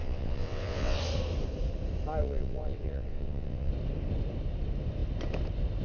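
Wind rushing over the microphone of a bicycle-mounted camera while riding, a steady low rumble, with a brief swell of brighter hiss about half a second in and a few muttered words near the middle.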